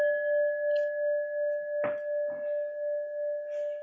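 A singing bowl struck once and left to ring: one steady tone with a fainter higher overtone, gently pulsing in loudness as it slowly fades, rung to call the class back together. A short faint knock sounds about two seconds in.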